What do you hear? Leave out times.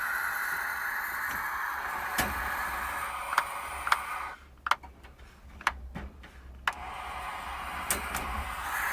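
Adult barn owl hissing defensively in long rasping bouts.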